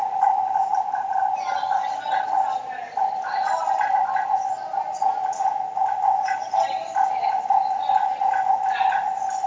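A single sustained note held at one steady pitch. It starts suddenly and breaks briefly about two and a half seconds in, with voices chattering in the background.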